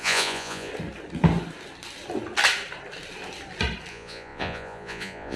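People eating puchka (panipuri): mouth noises of biting and chewing the filled shells, with two short hissing breaths and a few soft knocks and clicks from plates and hands on the table.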